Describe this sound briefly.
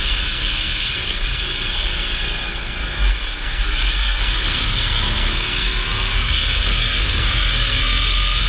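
Go-kart engine heard from the kart's own seat, its pitch rising and falling again and again as it accelerates and lifts through the corners, over a steady low rumble.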